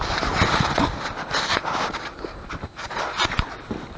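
Close-up rustling and handling of fabric and gear, with two sharp clicks, about a second in and again past three seconds.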